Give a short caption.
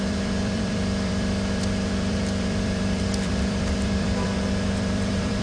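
Steady low machine hum with several fixed tones, with a few faint short clicks.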